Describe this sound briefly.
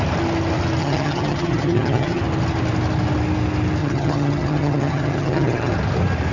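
Lifted mud-bog trucks' engines revving as they drive through a mud pit, the engine pitch rising and falling again and again as the drivers work the throttle.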